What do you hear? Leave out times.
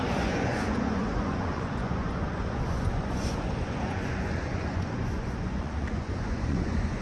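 Street traffic.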